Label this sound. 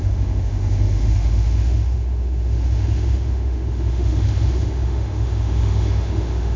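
diesel train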